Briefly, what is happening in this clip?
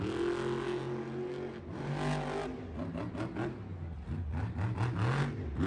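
Monster truck's supercharged V8 revving hard in repeated surges, the pitch climbing and dropping with each stab of throttle.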